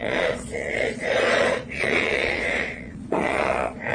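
A deaf man's breathy, unvoiced exhalations and mouth noises as he signs, coming as a string of short puffs, each about half a second to a second long.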